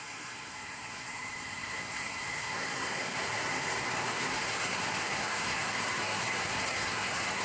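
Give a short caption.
Wood-Mizer LT40 bandsaw mill.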